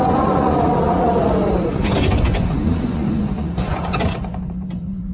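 Storm wind howling against glass entrance doors, with a whistle that rises and falls. A sharp knock comes about two seconds in and a few quick rattles a little later, and a steady low hum runs underneath.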